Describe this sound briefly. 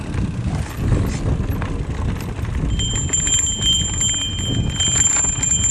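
Cannondale Habit Neo electric mountain bike rolling down a rough dirt trail: knobby tyres crunching and the bike rattling and clattering over rocks and ruts.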